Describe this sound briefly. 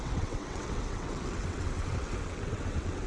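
Wind buffeting the microphone over the steady rush of a shallow river running through a riffle.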